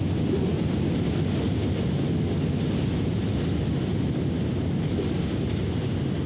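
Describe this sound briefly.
Wind buffeting the microphone in a steady, loud low rumble, with a fainter hiss above it.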